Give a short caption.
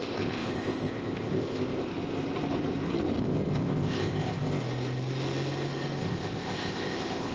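Inboard engine of a 1990 Malibu Skier ski boat running under way.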